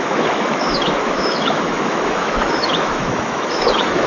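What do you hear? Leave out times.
Steady rush of a shallow river running over rapids and riffles.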